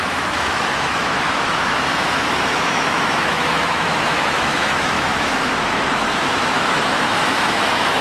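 Steady road traffic noise from cars and lorries on a dual carriageway: an even rush of tyres and engines with no single vehicle standing out.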